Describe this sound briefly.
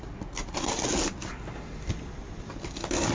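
A cardboard shipping case being opened by hand: irregular bursts of cardboard and packing tape scraping and rustling, with a few sharp knocks as the box is handled.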